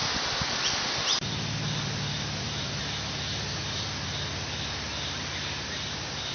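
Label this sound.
animal call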